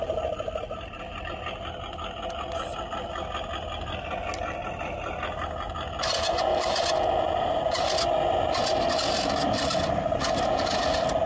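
370 electric motor and two-speed gearbox of a WPL C34 RC crawler whining steadily. From about six seconds in it gets louder, with rapid rattling clicks over the whine.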